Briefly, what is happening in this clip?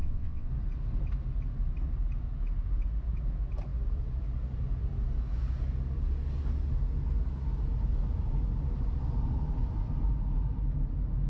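Car driving along a road: steady engine and tyre noise, mostly deep.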